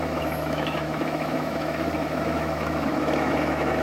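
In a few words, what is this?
excavator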